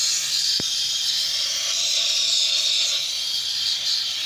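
Aerosol spray cleaner hissing steadily as its jet, through the extension straw, washes a CVT transmission oil strainer.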